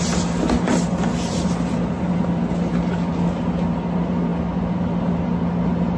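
Large cardboard toy box being handled and turned over, with a couple of knocks about half a second in, over a steady low electrical hum.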